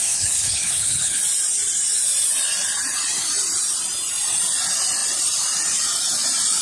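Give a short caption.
Softwash spray gun and nozzle putting out a steady low-pressure spray of water onto vinyl siding and a window: an even, unbroken hiss, strongest in the treble.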